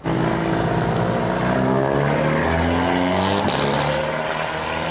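Race car engine running at low revs as the car moves off, its note rising slightly a couple of seconds in.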